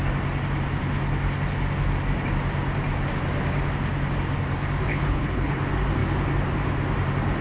Edvard Rusjan square, Nova Gorica, Slovenia - White noise
The sound of an air conditioning mixed with the sounds from the street.